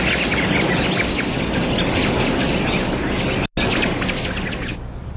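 A flock of American robins chirping, with many short calls overlapping in a dense chatter. The chatter drops out for an instant about three and a half seconds in, then stops about a second later, leaving a faint hiss.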